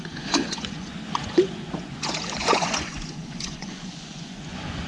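Water lapping and small splashes at the side of a kayak as a hooked bass thrashes at the surface, with a few scattered light knocks.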